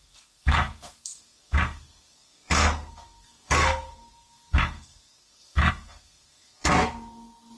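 A fist pounding down on a table eight times, about once a second. Each blow is a heavy thump, and a couple of them leave a brief ringing.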